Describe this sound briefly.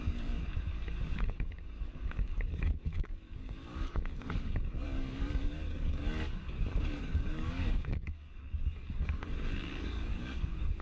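Dirt bike engine revving up and down over and over as the rider works the throttle through the trail, close to a handlebar-mounted microphone with heavy rumble. Frequent short knocks and rattles from the bike bouncing over bumps.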